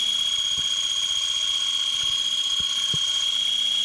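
Woodturning texturing tool's cutter wheel held against a bowl spinning on a lathe, giving a steady, piercing, deafening high-pitched screech at one unchanging pitch as it chatters into the wood to cut a serrated texture.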